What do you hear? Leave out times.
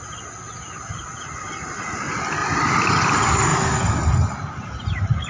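Small birds chirping throughout.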